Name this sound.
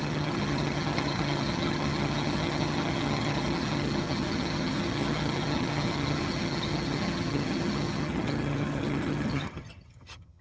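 lathe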